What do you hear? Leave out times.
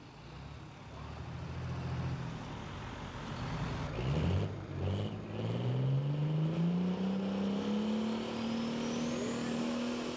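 Pro stock pulling tractor's turbocharged diesel engine running hard under load with a high whine.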